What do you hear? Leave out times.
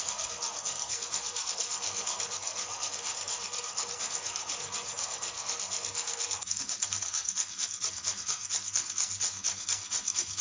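Peeled cucumber being grated by hand on a metal box grater.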